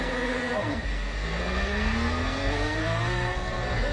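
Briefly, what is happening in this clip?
IndyCar's Honda 2.2-litre twin-turbo V6 heard from the cockpit, running with a steady low rumble.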